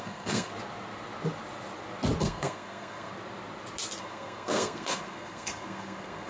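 Handling noise: a scattering of sharp knocks and clicks as small parts and a hand tool are picked up, worked at the speargun's reel and set down on the counter, with a quick cluster near the middle and the loudest pair of knocks a little past halfway.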